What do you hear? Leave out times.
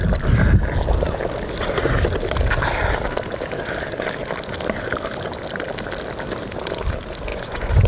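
Wind buffeting the microphone in low, rumbling gusts over a steady outdoor hiss.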